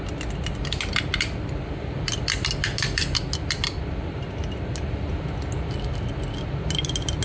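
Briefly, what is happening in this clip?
Fingernails and fingertips clicking and tapping on a perfume bottle's rose-gold metal plaque and hard body.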